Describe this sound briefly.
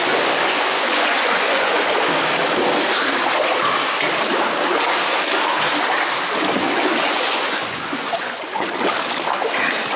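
Lake water lapping and splashing against rock inside a low, cramped sea cave, a dense wash of many small splashes and drips.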